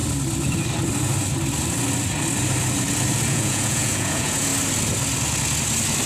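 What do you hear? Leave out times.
Heavy diesel tanker-truck engines running under load as the trucks crawl through deep mud ruts.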